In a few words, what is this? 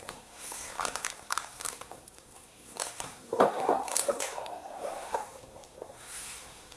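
rustling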